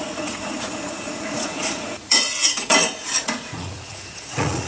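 A steel ladle striking the side of a stainless steel pot twice, sharp ringing clinks about half a second apart just after two seconds in, over a steady low hum, followed by a couple of duller knocks near the end.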